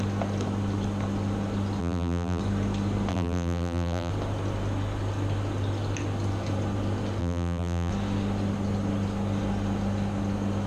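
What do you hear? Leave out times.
Hand-wiping a dirt bike's plastics with a sponge: faint rubbing and scattered light clicks over a steady low machine hum.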